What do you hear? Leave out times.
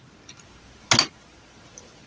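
Typing on a computer keyboard.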